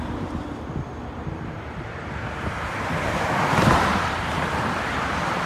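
Road traffic passing close by on a multi-lane road, a vehicle's tyre and engine noise swelling to a peak about three and a half seconds in.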